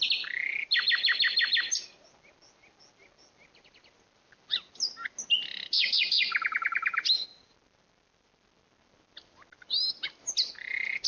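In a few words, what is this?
bird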